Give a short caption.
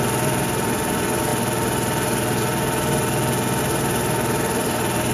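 Steady mechanical hum and hiss with no game sound, the running noise behind a silent film reel.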